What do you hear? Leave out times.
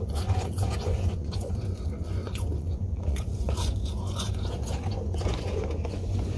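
Close-up chewing and crunching of fast food, fries and a bacon cheeseburger, with many small crunches and mouth clicks throughout, over a steady low hum.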